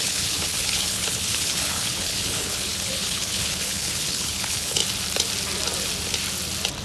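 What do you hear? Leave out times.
Stir-fry sizzling in a wok, with a wooden spatula and chopsticks scraping and clacking against the pan as the meat is tossed.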